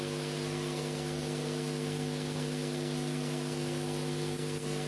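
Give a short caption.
Steady electrical mains hum with a buzzy stack of overtones over faint hiss, unchanging throughout.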